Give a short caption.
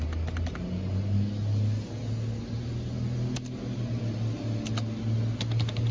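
Spacebar and keys of an old, dust-caked computer keyboard pressed again and again, giving runs of sharp clicks.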